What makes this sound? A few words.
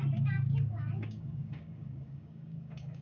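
hum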